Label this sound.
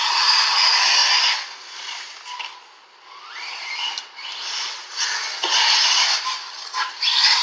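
RC car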